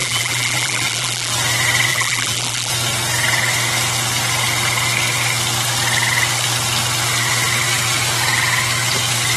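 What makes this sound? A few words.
frogs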